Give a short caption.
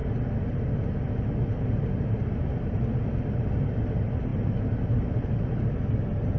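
Steady low rumble of blizzard wind and vehicle noise heard from inside a car's cabin, unbroken and even throughout, with a faint steady hum over it.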